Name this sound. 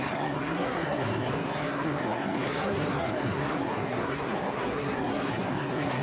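processing machine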